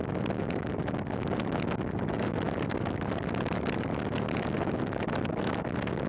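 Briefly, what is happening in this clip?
Steady wind rush buffeting the microphone of a camera moving along a gravel road, with the tyres' rolling noise on the gravel beneath it.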